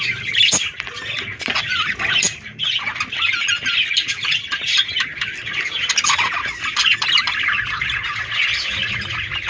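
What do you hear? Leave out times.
Budgerigars chattering: a constant stream of warbles, chirps and sharp squawks with no pause.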